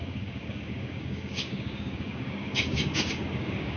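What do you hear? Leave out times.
Road traffic running past.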